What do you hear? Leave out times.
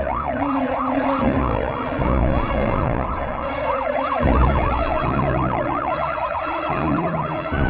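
Ambulance siren in a fast yelp.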